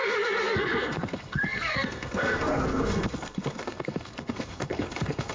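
Horse whinnying, a long quavering neigh that dies away about a second in, with a short rising-and-falling call about two seconds in. Hooves clip-clop steadily through the rest.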